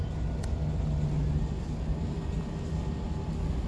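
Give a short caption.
Scania L94 bus heard from inside the saloon while under way. Its engine note rises and falls as the ZF automatic gearbox changes gear.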